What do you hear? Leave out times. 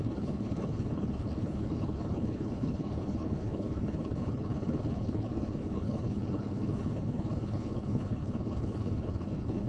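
Caterpillar C13 ACERT inline-six diesel engine of a NABI 416.15 transit bus running steadily at an even pitch, with no revving.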